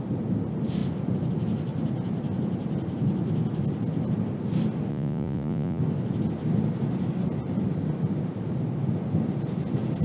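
Coloured pencil scratching faintly on paper in quick, short shading strokes, with a couple of firmer single strokes standing out.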